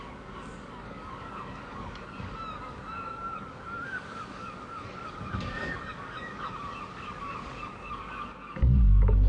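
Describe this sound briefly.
Repeated honking calls on the soundtrack.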